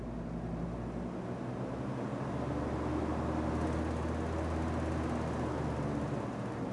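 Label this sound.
fan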